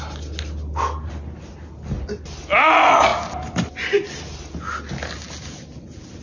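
A man cries out loudly once, about two and a half seconds in, as he lies in deep snow fresh from a hot sauna: a gasp of shock at the cold. Fainter gasps and breaths follow.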